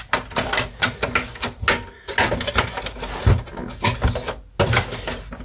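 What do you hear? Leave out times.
Irregular plastic clicks, taps and knocks from hands handling the parts of an opened HP Deskjet 2132 inkjet printer, trying to work the pickup roller assembly free.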